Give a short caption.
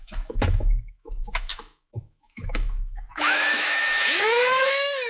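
Knocks and clatter of handling at the bench.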